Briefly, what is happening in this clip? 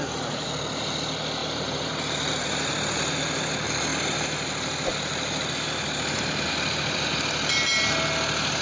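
John Deere 5405 tractor's diesel engine running steadily under load.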